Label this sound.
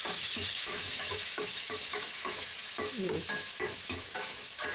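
frying food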